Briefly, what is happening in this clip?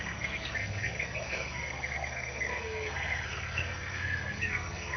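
Tropical morning ambience: many birds chirping and calling over a steady, high insect trill.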